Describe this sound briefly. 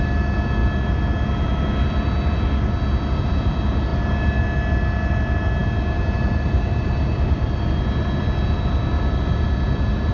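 Helicopter in flight, heard from aboard.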